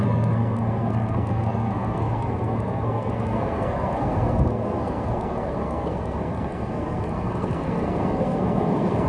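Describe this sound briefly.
Motor vehicle driving: a steady rumble of engine and road noise, with the engine note rising and falling.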